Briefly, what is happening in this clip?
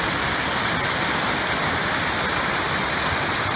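Water of a rocky woodland stream rushing and cascading down a small waterfall: a steady, even rush.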